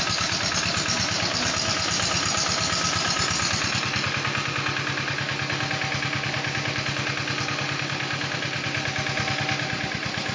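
Quick G1000 hand tractor's single-cylinder diesel engine running with a fast, even chug, slowly getting quieter over the last few seconds.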